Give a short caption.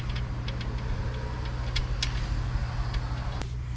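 Steel hand tools clicking and clinking as a wrench works the spindle nut on a VW Beetle's front hub and tools are laid on concrete: scattered sharp clicks.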